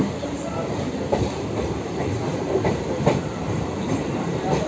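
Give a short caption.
Train running along the track, heard from aboard.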